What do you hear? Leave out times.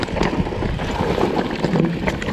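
Mountain bike rolling down a rocky, gravelly trail: tyres crunching over loose stones and the bike rattling with constant knocks.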